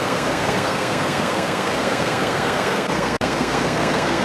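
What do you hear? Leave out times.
Steady rushing noise of running water and machinery on a fish-processing line, with water spraying over fish in a stainless steel trough.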